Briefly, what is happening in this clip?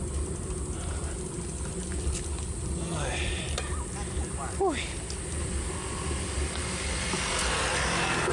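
Steady low rumble of wind and road noise on a bicycle-mounted camera during a slow climb.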